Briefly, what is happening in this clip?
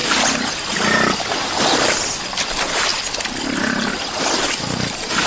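Large wild animals growling and roaring in a series of short, loud calls, about eight in all.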